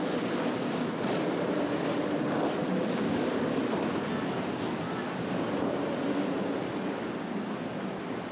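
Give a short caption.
Twin Yamaha 150 outboard motors running under the rush and splash of churning, rough water, with wind on the microphone.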